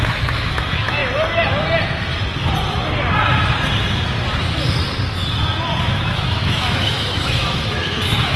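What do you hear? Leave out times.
Basketball game sounds in a large gym: the ball bouncing on the hardwood court, short sharp sneaker squeaks, and indistinct players' and spectators' voices over a steady echoing hall din.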